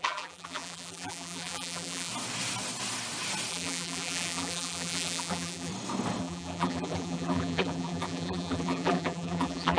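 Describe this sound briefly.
Narrow-gauge 0-4-0 well-tank steam locomotive Dolgoch heard from its footplate while under way.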